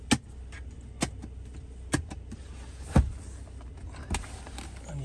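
About six sharp, irregularly spaced clicks and knocks of the rear centre armrest and the ski-hatch latch and panel being worked by hand, over a low steady hum. The loudest is a knock with a low thump about two and a half seconds in.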